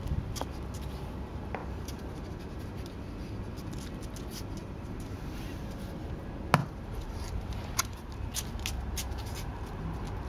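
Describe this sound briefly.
A European badger moving about and feeding on paving slabs: scattered small clicks and taps from its claws and mouth.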